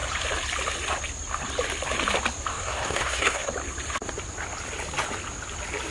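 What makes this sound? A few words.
water splashing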